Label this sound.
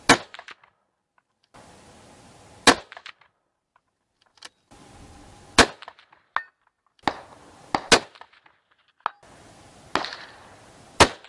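rifle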